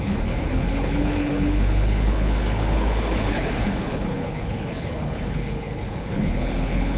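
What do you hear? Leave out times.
Inside a DAF SB120 Wright Cadet single-deck bus on the move, a steady low rumble runs throughout, and the engine and drivetrain note rises and falls several times as the bus speeds up and slows in traffic.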